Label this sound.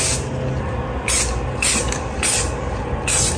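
spray can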